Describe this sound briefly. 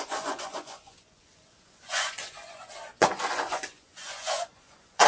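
Steel trowel working cement plaster mortar onto a brick wall: stretches of rough scraping broken by many short, sharp knocks and slaps.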